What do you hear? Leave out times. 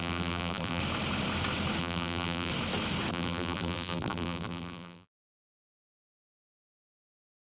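A car's engine idling steadily.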